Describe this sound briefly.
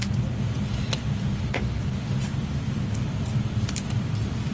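Trading cards in plastic sleeves and rigid top loaders being handled: light plastic rustling and ticking, with a few sharp clicks.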